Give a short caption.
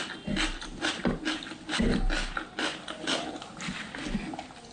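Close-miked chewing and wet mouth sounds of someone eating rice and pork innards curry by hand, with many small smacks and clicks.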